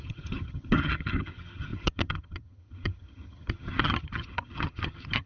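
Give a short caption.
Camera handling noise: rubbing, knocks, scrapes and sharp clicks as the camera is moved about and set down on a bathroom counter.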